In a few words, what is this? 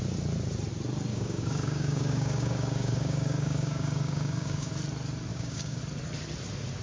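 engine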